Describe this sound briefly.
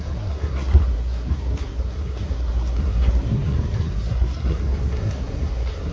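Steady low rumble of a bi-level Amtrak passenger coach rolling along the track, heard from inside, with scattered light clicks and knocks over it.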